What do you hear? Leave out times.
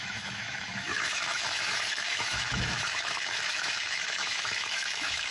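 Chicken leg quarter sizzling as it shallow-fries in hot oil, turned with tongs.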